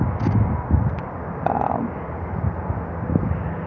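Low, steady outdoor background rumble with a few faint knocks.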